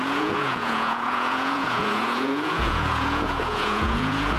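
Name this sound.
car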